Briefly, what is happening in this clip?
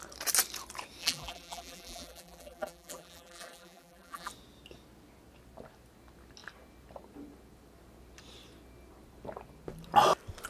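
Close-miked eating: a person chewing and biting chicken adobo and rice eaten by hand, wet mouth sounds with scattered sharp crunches and clicks.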